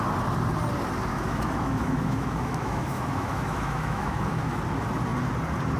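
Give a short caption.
Steady road noise heard from inside a moving car, with tyres and engine droning.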